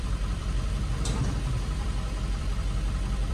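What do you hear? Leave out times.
Tow truck's engine idling steadily, heard from inside the cab.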